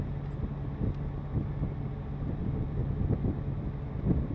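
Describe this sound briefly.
Wrecker's engine running steadily as it drives a PTO winch, reeling a pickup truck in on the winch line. There is a constant low drone with light scattered clicks, and wind on the microphone.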